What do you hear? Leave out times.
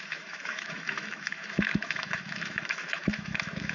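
Underwater sound picked up by a GoPro in a dive housing: a steady crackle of sharp clicks over a faint hiss.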